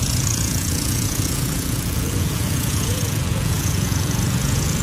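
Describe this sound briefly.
Busy street ambience: a steady low rumble of passing motorbikes and cars.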